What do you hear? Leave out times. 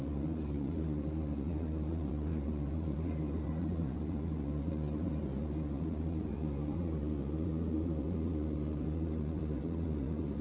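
Steady cabin noise of a Boeing 737-700 climbing after takeoff: a low, even rumble of its CFM56-7B turbofan engines and rushing air, with a steady low hum underneath.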